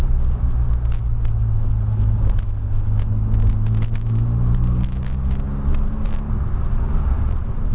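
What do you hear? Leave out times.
Volkswagen Polo sedan's engine heard from inside the cabin while driving, its pitch rising and falling with speed and gears.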